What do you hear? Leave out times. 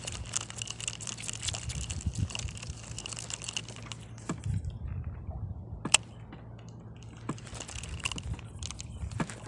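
Small Fugu Hikata 500 spinning reel being cranked in two spells, a thin whine with rapid clicking, with a few sharp single clicks in between. A low steady hum lies under it.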